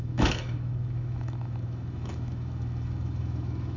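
Car engine idling with a steady low hum, and a single loud slam about half a second in as the car's tailgate is shut. A fainter click follows about two seconds in.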